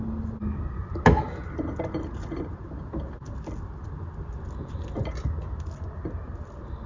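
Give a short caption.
Soft squishing and scraping of a steel spoon scooping cooked kodo millet pulao out of a pressure cooker onto a plate.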